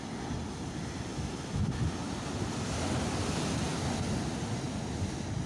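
Sea surf breaking and washing over a stone-block breakwater, a steady rushing that swells about three seconds in. Wind buffets the microphone with a few low thumps around two seconds in.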